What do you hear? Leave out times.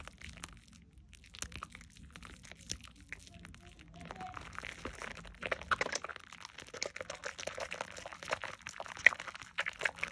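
Hands squeezing and kneading thick Dove shea butter soap lather: wet squishing with fine crackling of the foam, in spells.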